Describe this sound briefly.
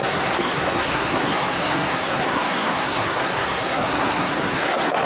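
Steady running water of a shallow stream, with a few light clicks and knocks scattered through as hands work open freshwater mussel shells and handle the pearls.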